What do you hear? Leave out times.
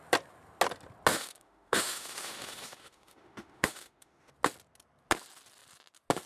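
High-current arcing from a copper rod fed by four batteries in series, shorted across a laptop's metal.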